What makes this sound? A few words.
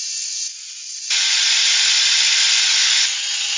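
table saw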